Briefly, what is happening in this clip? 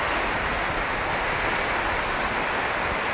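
Steady heavy rain pouring down in a windstorm, an even rushing hiss with no breaks.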